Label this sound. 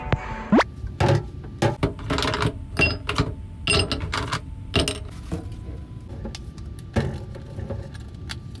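ice cubes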